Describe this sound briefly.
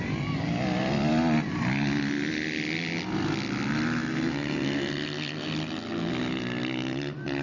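Motocross dirt bike engines revving up and down as the bikes race over the track.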